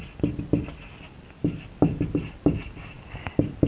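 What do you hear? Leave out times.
Marker writing on a whiteboard: a run of short, irregular strokes as words are written.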